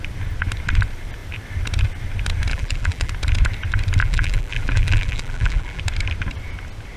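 Mountain bike descending a dirt trail at speed: wind buffeting the camera microphone as a steady low rumble, with frequent sharp clicks, rattles and knocks from the bike jolting over the rough ground.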